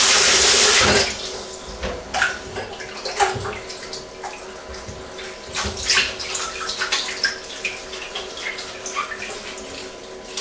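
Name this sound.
sink tap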